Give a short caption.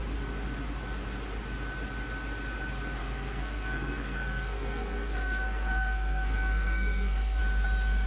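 2002 Ford Thunderbird's 3.9-litre V8 idling steadily.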